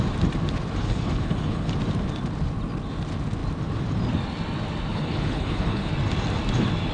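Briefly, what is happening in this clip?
Wind buffeting a windscreened microphone over the low rumble of bicycle tyres rolling on a paved road. A faint high whine comes and goes a few times.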